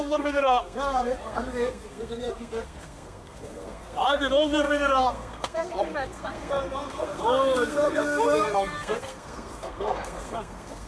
One of busy Turmstraßes most noticeable sounds
Berlin, Germany, 21 September 2011